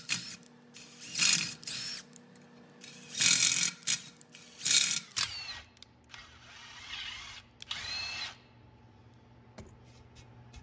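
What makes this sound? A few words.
power tool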